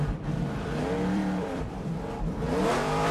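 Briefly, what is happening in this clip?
Race car engine heard from inside the stripped cabin, loud, repeatedly revving up as the car accelerates and dropping back as the driver shifts or lifts off.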